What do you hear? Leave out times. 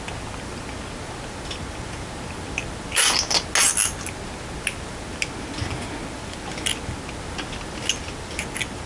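Wire being bent with needle-nose pliers: scattered light metallic clicks and ticks from the pliers' jaws and the wire.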